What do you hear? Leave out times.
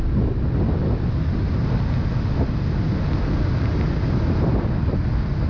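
KTM 1290 Super Duke R's V-twin engine running through an Austin Racing exhaust while riding, with wind rushing over the microphone.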